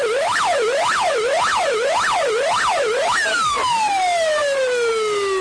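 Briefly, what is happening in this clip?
Siren with a yelping wail.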